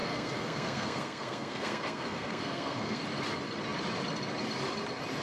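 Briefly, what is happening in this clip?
1930s vintage tramcar running on its rails, with a steady rolling rumble of wheels on track and scattered clicks.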